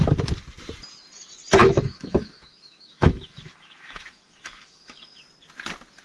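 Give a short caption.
Firewood being chopped.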